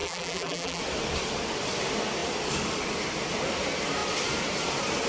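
Typhoon-force wind blowing hard and without let-up against a building's glass entrance, heard from inside the lobby as a constant loud rush.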